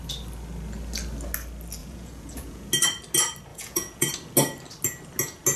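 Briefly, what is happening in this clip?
Metal cutlery clinking against a ceramic bowl and plate while eating: a few scattered clinks.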